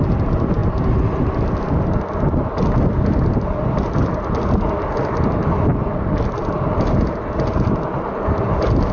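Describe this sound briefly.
Steady rumble of a Cyrusher Ranger fat-tyre e-bike being ridden along a road.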